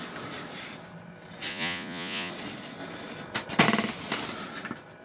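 Handling noise from a foam RC glider being turned in the hands: soft rubbing and rustling of foam and plastic, with a sharp click and then a knock a little under four seconds in.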